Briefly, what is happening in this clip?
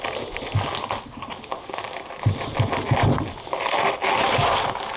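Newspaper packing being crumpled, unfolded and handled, an irregular run of crinkling and rustling with some tearing. There are a few sharp knocks in among it.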